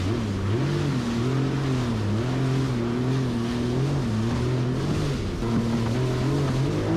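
1100 cc jet ski engine running hard under throttle, its pitch swinging up and down every second or so, over a steady rushing hiss.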